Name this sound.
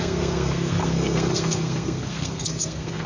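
monkey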